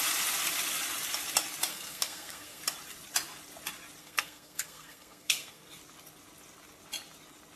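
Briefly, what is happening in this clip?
Pumpkin sauce sizzling as it hits hot oil.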